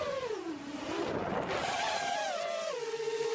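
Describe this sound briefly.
Quadcopter drone's electric motors and propellers whining, heard through a phone taped to the drone, with a rush of prop wash. The whine's pitch slides up and down as the throttle changes, dropping low and climbing again near the two-thirds mark.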